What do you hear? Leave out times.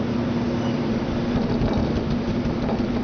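Steady mechanical hum with a rushing noise.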